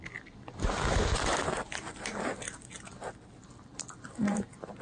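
A Yorkshire terrier crunching a hard dog biscuit, with one loud crunching bite about a second in, then scattered small crunches and clicks as it chews.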